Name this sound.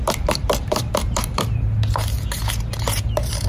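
cutting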